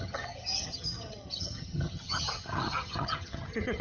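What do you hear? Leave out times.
Dogs vocalizing at close range.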